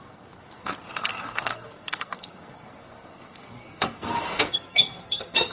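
Hands handling small cut wooden twig pieces and pressing them into potting soil in a terracotta pot. There are bursts of rustling and light clicking, about four clusters, and a few short high clinks near the end.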